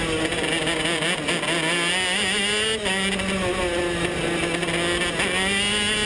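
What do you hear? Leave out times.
KZ125 shifter kart's 125cc two-stroke single-cylinder engine running hard through a lap, heard from the driver's seat. Its pitch climbs and falls over and over, with sudden drops at gear changes and dips under braking into corners.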